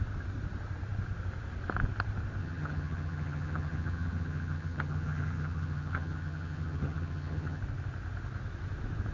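Honda CB500's parallel-twin engine running at low riding speed: a steady low drone, with a few faint ticks.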